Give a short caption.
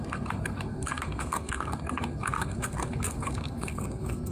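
American cocker spaniel gnawing on a knotted chew bone.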